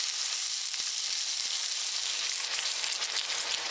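Pork shoulder sizzling in hot oil in an enamelled Dutch oven as chicken stock is poured in: a steady, crackling hiss.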